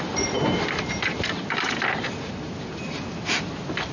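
Cats pawing and batting at a plastic cat toy with a carpet scratch pad, making a scatter of light clicks and scuffs, loudest at the very start and again just under two seconds in.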